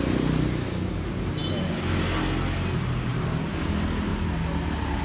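A motor vehicle engine running close by, steady and loud, amid road traffic noise.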